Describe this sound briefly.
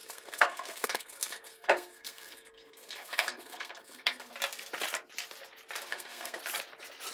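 Notebooks, cables and cardboard packaging being handled and packed into boxes: irregular rustling, clicks and light knocks, with a faint steady hum underneath.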